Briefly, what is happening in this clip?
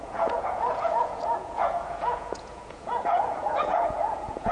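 A dog barking over and over, with two brief lulls.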